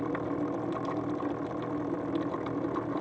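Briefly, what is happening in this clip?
Small boat engine idling steadily, an even, unchanging mechanical chug.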